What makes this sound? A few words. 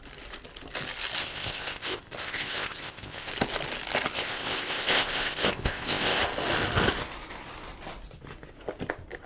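plastic bag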